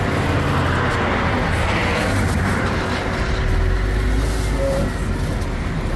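Outdoor traffic noise: a motor vehicle running close by, its low rumble growing stronger about halfway through, with light crinkling of thin plastic produce bags being handled.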